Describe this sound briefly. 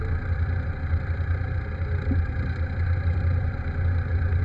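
Inboard engine of an Alberg 30 sailboat running steadily while the boat motors with its sails down.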